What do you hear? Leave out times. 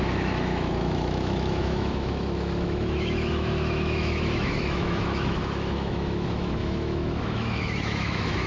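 Onboard sound of a go-kart lapping a track: its motor runs steadily.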